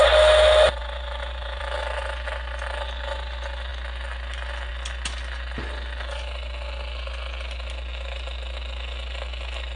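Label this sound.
radio static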